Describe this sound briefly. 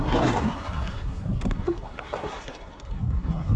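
Kayak paddle strokes in the water.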